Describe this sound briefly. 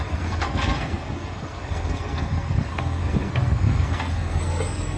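Dennis side-loader garbage truck's diesel engine running as it pulls up to the kerb, its hydraulic arm lifting and tipping wheelie bins into the hopper, with a series of sharp clanks and knocks.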